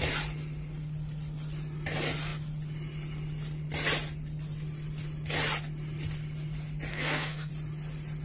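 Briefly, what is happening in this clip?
Hands rubbing oiled semolina between the palms in a wooden bowl.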